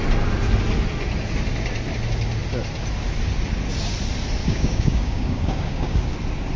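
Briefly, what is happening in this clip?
City street traffic noise: a steady low rumble of passing vehicles.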